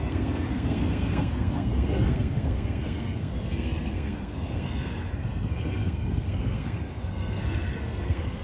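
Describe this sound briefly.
Freight train cars loaded with double-stacked containers and highway trailers rolling steadily past, a low rumble of steel wheels on rail. A high, slightly wavering squeal from the wheels runs over it.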